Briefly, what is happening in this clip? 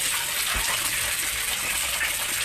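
Water running steadily, like a tap filling a tub or drum.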